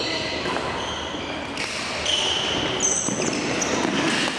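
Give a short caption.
Badminton doubles rally on a hardwood court.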